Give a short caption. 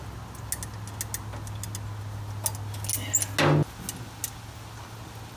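Metal hand tools clinking and knocking against a seized tractor fender bolt, which keeps spinning instead of coming loose.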